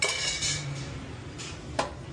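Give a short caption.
Metal kitchen utensils clinking and clanging against stainless-steel pans and containers, in a handful of separate knocks.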